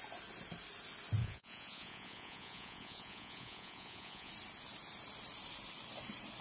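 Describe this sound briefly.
A pan of octopus, shrimp and mushrooms simmering in a sweet-spicy Korean galbi sauce: a steady hiss of steam and bubbling, with a few light knocks.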